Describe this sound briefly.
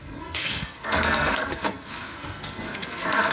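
Automatic wire-harness taping machine running repeated wrapping cycles.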